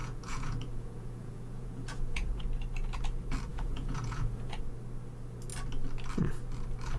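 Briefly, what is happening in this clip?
Computer keyboard keystrokes in irregular, scattered clicks as shortcut keys are pressed, over a steady low hum.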